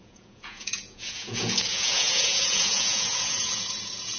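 Dry-roasted chana dal (split Bengal gram) poured from a steel bowl into a stainless steel mixer-grinder jar: after a low knock about one and a half seconds in, a dense rattle of the dry lentils hitting the metal jar, easing a little near the end.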